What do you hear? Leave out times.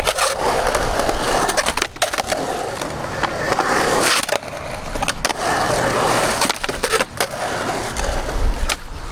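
Skateboard rolling on concrete in a bowl and skatepark.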